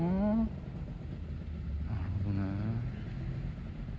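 A motorcycle engine idling at a distance: a low, steady rumble.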